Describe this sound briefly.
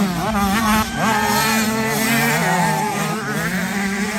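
Motocross bike engine running hard at high revs, its pitch rising and falling constantly with throttle and gear changes.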